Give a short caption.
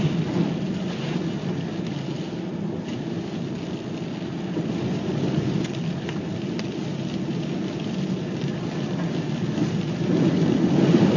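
Land Rover 4x4 driving on wet roads: the engine runs steadily under a rushing water noise.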